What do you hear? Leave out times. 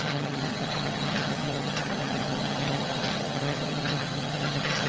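Excavators' diesel engines running steadily.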